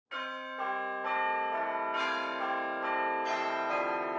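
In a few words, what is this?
bell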